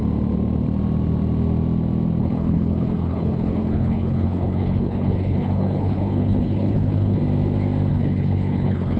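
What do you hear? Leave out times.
Racing go-kart engine running hard.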